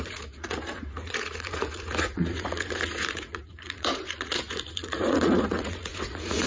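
Plastic shrink-wrap film crinkling and tearing as a knife slits it and fingers peel it off a rigid cardboard chocolate box: irregular crackles, with one sharp click about four seconds in.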